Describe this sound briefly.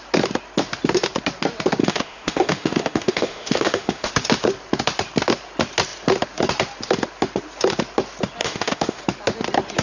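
Barbasco vine roots being struck over and over.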